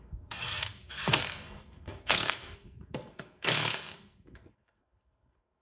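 Cordless Makita impact wrench run in several short, gentle bursts, snugging a wheel's lug bolts onto the hub. The bursts stop a little before five seconds in.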